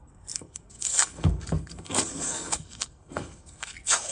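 Tape being peeled off the lithium iron phosphate cell packs as they are pulled apart, heard as several irregular tearing pulls.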